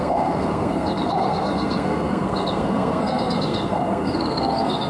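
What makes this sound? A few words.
birds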